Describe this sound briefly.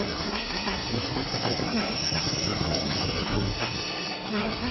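Rhaetian Railway passenger train running on a curve, heard from beside the coaches: steady wheel-and-rail running noise.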